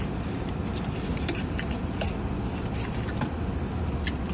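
A man chewing a mouthful of sub sandwich, with scattered soft mouth clicks, the sharpest a little past three seconds in, over a low steady hum of the vehicle cabin.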